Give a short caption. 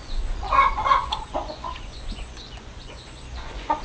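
Bird calls repeating in short bouts of quick pulses.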